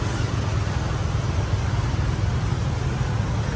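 Steady low rumble of street traffic with an even hiss over it.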